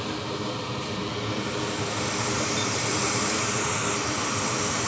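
Steady rush of air like a fan or blower, with a faint low hum underneath. The hiss grows stronger and brighter about two seconds in, then holds steady.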